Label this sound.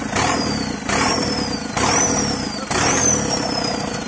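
diesel engine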